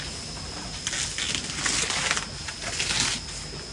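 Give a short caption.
African bush elephant pulling up grass with its trunk and chewing it: a few irregular rustling, ripping sounds.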